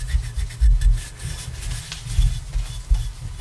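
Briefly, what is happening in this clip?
A cotton towel rubbing and polishing tarnish off the metal base of a silver-plated creamer, in irregular dull scrubbing strokes.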